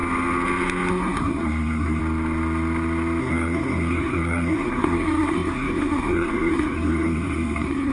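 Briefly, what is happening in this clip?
Sportbike engine running at steady cruising revs with the rush of riding at speed.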